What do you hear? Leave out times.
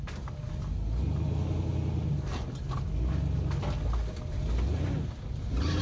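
Engine of an older full-size 4x4 pickup running under load and revving as it crawls up a rocky trail through puddles.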